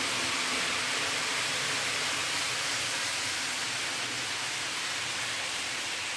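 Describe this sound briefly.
N-scale model trains running on the layout's track.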